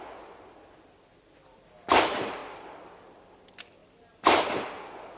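Smith & Wesson Governor revolver firing .410 shotshells: two sharp shots about two and a quarter seconds apart, each trailing off in a long echo. The tail of a shot just before fades at the start.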